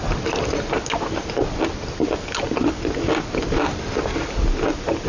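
Close-up chewing of a mouthful of fried chicken with breading, bacon and cheese: a soft, irregular run of small crunches and mouth clicks, several a second.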